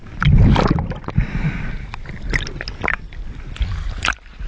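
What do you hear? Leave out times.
Water splashing and sloshing close to the camera, with irregular thumps and crackles.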